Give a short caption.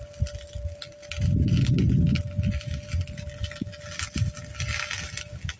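Wind buffeting the microphone in gusts.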